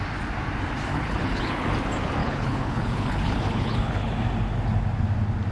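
A large engine running steadily with a low, even hum, a little louder about four seconds in.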